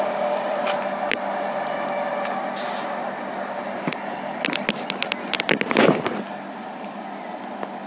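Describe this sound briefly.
Train running away into the distance.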